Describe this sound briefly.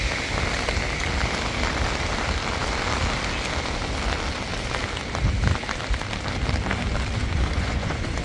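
Steady rain falling.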